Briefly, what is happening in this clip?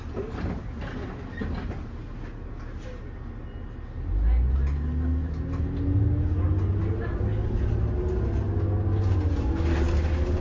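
Interior sound of a 2002 New Flyer D40LF diesel city bus: a low idle rumble while stopped.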